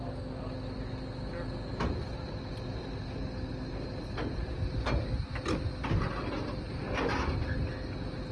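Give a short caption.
A flatbed tow truck's winch being worked to load a wrecked car.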